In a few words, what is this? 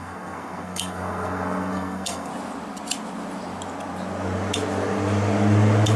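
vehicle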